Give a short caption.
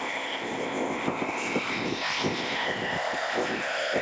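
JetCat PHT3 turboshaft turbine of a Mobb PowerCat large-scale RC helicopter whining in flight over a rushing noise. The whine bends up and down in pitch as the helicopter moves about.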